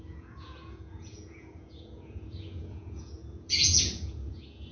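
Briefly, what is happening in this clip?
Small birds chirping faintly in short calls throughout, over a faint steady hum.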